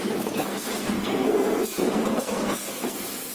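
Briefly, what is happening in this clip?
Hydraulic metal-profile forming machine running: a loud, steady hiss-like machine noise with a low hum under it.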